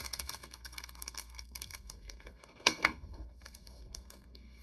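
Light, rapid clicking and rattling of small resin diamond-painting drills in a plastic bag being handled, with a couple of sharper clicks about three seconds in.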